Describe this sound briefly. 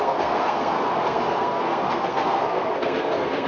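Steady running noise of a train in motion.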